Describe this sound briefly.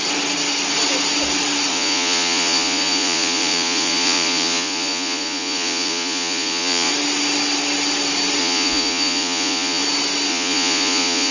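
Electric stand mixer running steadily at one speed while mixing biscuit dough in a stainless steel bowl: an even motor hum with a thin high whine.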